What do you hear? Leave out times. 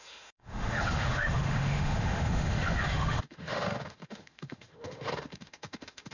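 A sequence of animal sounds.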